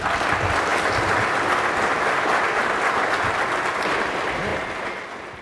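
Audience applauding, steady and dense, fading away over the last second or so.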